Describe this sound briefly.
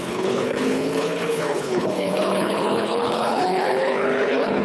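BMW E92 M3's 4.0-litre V8 pulling hard on track.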